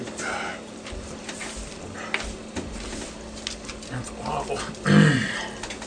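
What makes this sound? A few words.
burp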